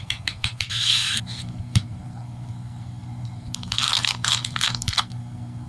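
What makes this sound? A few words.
model kit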